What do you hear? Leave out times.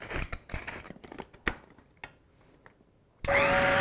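A few light handling clicks and rustles.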